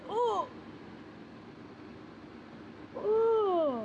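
A person's wordless vocal exclamations, reacting to something creepy: a short one about half a second in and a longer, drawn-out one near the end, each rising then falling in pitch.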